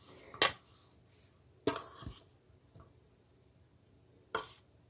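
A metal spoon scooping samosa filling from a stainless steel bowl: three short scrapes and clinks, the last about three-quarters of the way through.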